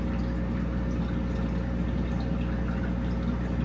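Steady low hum with water trickling and dripping: aquarium equipment running in a fish room, unchanging throughout.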